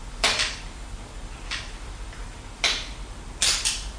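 A long 4 mm Allen key working the left-hand-threaded screw at the bottom of a suspension fork lower loose. The key gives short clicking scrapes in the screw head, about one a second, the last two close together.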